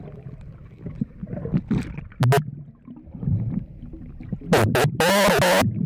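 Muffled underwater sound from a camera submerged in a river: low rumbling and knocks as it moves among rocks, broken by several short, loud rushing bursts, the longest near the end.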